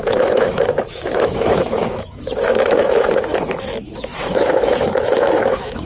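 Loaded plastic toy dump truck rolling across gritty dirt, its wheels grinding and crunching in four stretches with short pauses between them.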